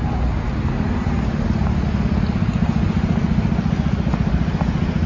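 Steady low rumble of road traffic on a city street, with a fast flutter in it from about one and a half seconds in.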